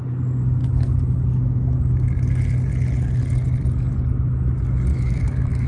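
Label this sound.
motor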